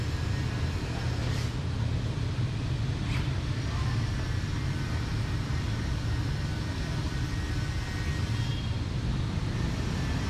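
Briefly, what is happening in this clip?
Street traffic: a steady low rumble of passing motor vehicles.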